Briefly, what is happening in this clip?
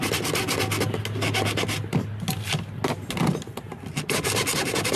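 Hand saw cutting through a plastic gutter downpipe in quick back-and-forth strokes. The strokes start hesitant with a few short stops.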